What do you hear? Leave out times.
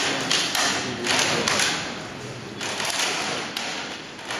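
Irregular thuds and taps from two timber shear walls being pushed sideways by a jack under a load of more than 20 kilonewtons.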